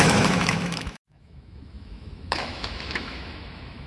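Ballpark sound: a loud echoing voice cuts off abruptly about a second in, then quiet indoor stadium ambience with one sharp crack about halfway through and a few fainter clicks after it.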